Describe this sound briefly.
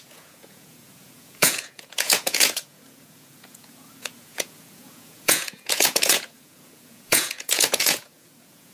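Spring pump-action BB gun, built like a pump shotgun, fired repeatedly at close range.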